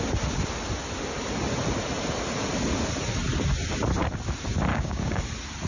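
Strong tornado winds rushing through trees, with gusts buffeting the microphone. Several harder gusts hit about three and a half to five and a half seconds in.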